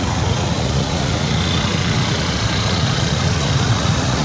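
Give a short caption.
Steady background noise: a low rumble under an even hiss, with no distinct events.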